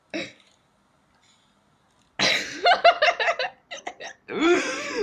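A young person's voice: two short faint sounds, then a sudden loud, breathy outburst about two and a half seconds in, followed by quick choppy vocal sounds and a longer drawn-out one.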